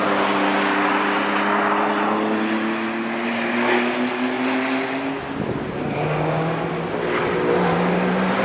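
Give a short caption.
BMW E39 5 Series Touring's engine being driven hard, its pitch climbing again and again as the car accelerates and shifts up.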